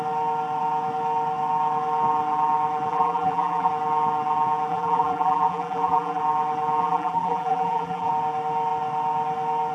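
Taig CNC milling machine running as a small end mill cuts a slot in brass plate: a steady whine of several held tones, which wobbles briefly about seven seconds in.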